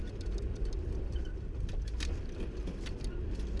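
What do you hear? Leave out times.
A vehicle engine running steadily while driving off-road on a rough dirt track, with frequent short knocks and rattles over the low rumble.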